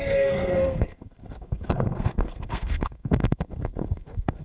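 Microphone handling noise: a run of irregular clicks, rubs and knocks as a headset microphone at a man's ear is fiddled with, after a man's voice trails off in the first second.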